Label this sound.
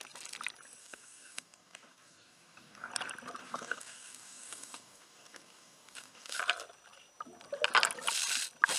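water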